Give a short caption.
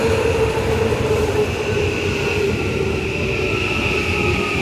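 Electric train at a station platform, a motor whine falling slowly in pitch as it slows, over a steady high-pitched ring from the wheels and rails.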